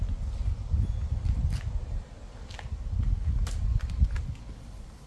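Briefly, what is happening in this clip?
Footsteps on pavement with an uneven, low wind rumble on the microphone and a few faint clicks.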